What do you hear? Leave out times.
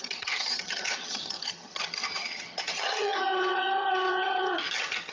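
Plastic blister packaging and card backing of a toy wrestling figure crinkling and rustling as it is handled and pried open.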